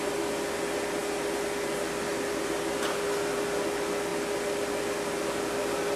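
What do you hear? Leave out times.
Pet grooming dryer blowing steadily, a constant rush of air with a steady hum, while a poodle's coat is fluff-dried and brushed out.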